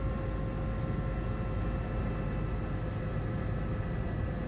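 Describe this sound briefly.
Helicopter turbine engine and rotor heard from inside the cabin, running with a steady low rumble and whine.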